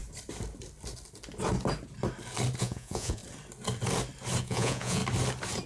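Hands working at a cardboard shipping box, tearing and scraping at it in short, irregular rasping strokes.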